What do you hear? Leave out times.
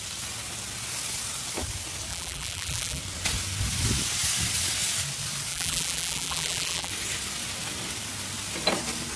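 Steak sizzling on a hot flat-top griddle under a cast-iron grill press.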